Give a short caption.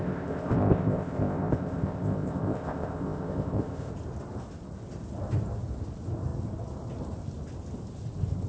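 Monsoon thunderstorm: rolling thunder over steady rain.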